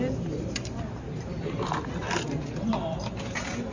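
Indistinct talk at a shop counter, with a few small clicks and scrapes from items being handled on the glass counter.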